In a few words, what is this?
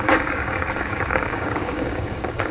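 skateboard wheel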